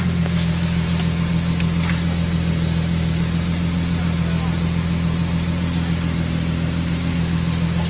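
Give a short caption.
Single-turbo Toyota Supra inline-six engine idling steadily, heard from inside the cabin.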